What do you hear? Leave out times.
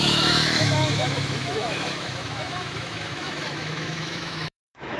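Road traffic on a wet road.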